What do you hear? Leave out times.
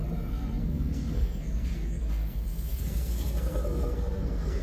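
Steady deep rumble of a walk-through dinosaur exhibit's ambient soundscape, with faint sounds above it and no clear events.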